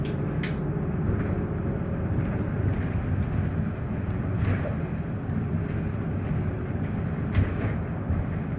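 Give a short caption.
Cabin sound of a VDL Citea 12 m city bus in service: the engine's drone and road noise run steadily. The engine note shifts a few times, and short rattles and clicks come and go.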